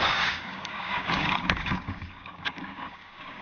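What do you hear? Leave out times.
RC speed boat's motor running at speed, its pitch shifting with the throttle.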